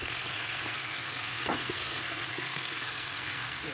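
Cornmeal-battered fish deep-frying in a pot of hot oil: a steady sizzle, with a single light click about halfway through.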